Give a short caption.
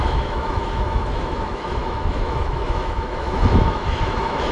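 Riding noise of a time-trial bicycle at about 22 mph: wind rushing over the camera microphone and tyre hum on the road, with a steady high whine throughout.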